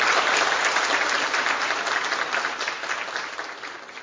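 Audience applauding, a dense even clapping that dies away toward the end.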